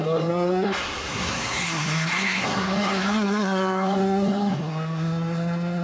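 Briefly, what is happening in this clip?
Skoda Fabia R5 rally car's 1.6-litre turbocharged four-cylinder engine at high revs as the car passes at speed, with tyre noise. The revs climb.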